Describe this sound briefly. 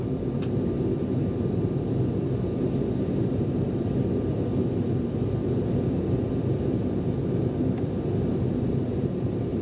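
Steady cabin noise of an Embraer E-Jet in the climb after takeoff: a dense low rumble of turbofan engines and airflow, with a faint steady whine above it and a few small ticks.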